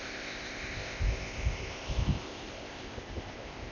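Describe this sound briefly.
Steady rushing of a waterfall pouring into a rock pool.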